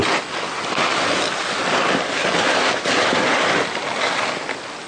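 Rustling and scraping of a caver's clothing and gear against snow and rock while squeezing down a narrow snow-and-rock gap on a rope, with a few light knocks.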